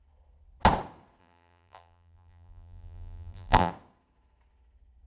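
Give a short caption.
Three single shots from a Colt 9mm AR-pattern carbine fired one at a time, each a sharp crack with a short ring-out in the range booth.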